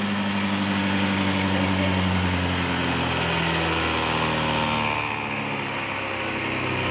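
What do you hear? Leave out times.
Honda Dio scooter's 110 cc single-cylinder four-stroke engine running at a fast idle.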